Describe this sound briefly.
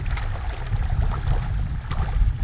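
Bare feet wading through shallow muddy water, with scattered irregular splashes, over a low rumble of wind on the microphone.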